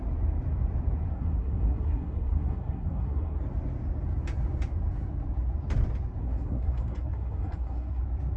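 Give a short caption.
Volkswagen Bus engine and road noise heard from inside the cabin while driving.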